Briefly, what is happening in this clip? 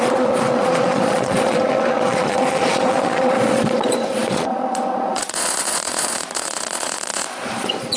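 MIG wire welder laying a weld on a steel fender patch.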